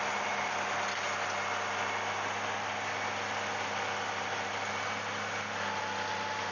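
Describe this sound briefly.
Diesel farm tractor engines, from an International Harvester and an older green tractor, running steadily under load as they pull ploughs.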